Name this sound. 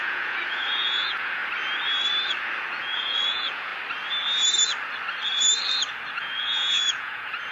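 eaglet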